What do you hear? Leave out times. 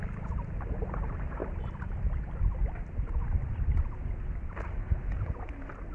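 Water sloshing and splashing as a person wades through a weedy pond and handles plastic bottles in the water.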